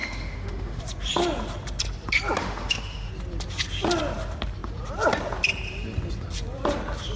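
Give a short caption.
A long tennis rally heard from courtside.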